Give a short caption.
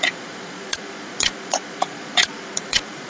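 Computer mouse clicking: irregular single clicks and quick pairs, over a faint steady hum.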